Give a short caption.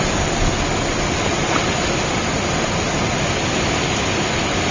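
Mountain river rapids rushing steadily over rocks.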